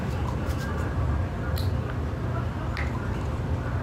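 Plastic glue bottles and caps being handled, with two faint clicks about two and three seconds in over a low steady hum.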